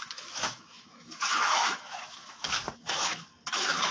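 Mason's steel trowel scraping and spreading wet concrete mix: several short scraping strokes with small knocks between them.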